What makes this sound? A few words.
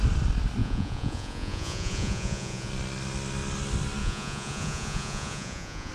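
pickup truck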